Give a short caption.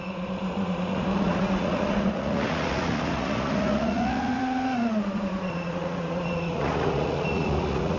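FPV quadcopter's electric motors and propellers whining, the pitch sliding down and up as the throttle changes.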